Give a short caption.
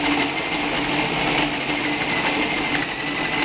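A 3/8-inch electric drill running steadily under load, driving a small jaw crusher as rock is fed in and cracked between its steel jaws, with a wavering whine and scattered sharp clicks.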